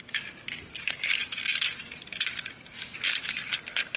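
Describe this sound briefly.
Hard plastic parts of a Hasbro Titans Return Trypticon toy clicking, tapping and scraping against each other as they are handled, in a quick irregular series.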